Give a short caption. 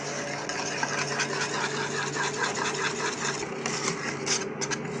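Wire whisk stirring batter in a small metal saucepan, scraping and swishing against the pan in quick, even strokes. The batter is being whisked into the butter-and-milk mixture.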